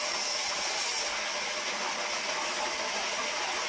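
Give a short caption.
Large wheel-type band saw running and cutting wood, a steady hiss from the blade in the cut.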